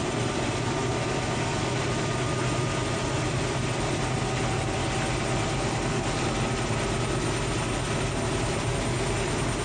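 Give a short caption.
Beko WDC7523002W washer/dryer in its final spin.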